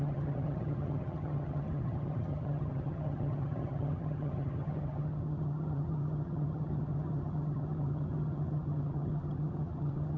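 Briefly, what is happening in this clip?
Steady low drone inside the cabin of a Boeing 747-8i airliner in cruise flight: engine and airflow noise, strongest in the low range and unchanging.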